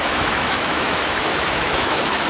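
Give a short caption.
Small waves washing onto a shallow sandy lake beach, a steady hiss of surf.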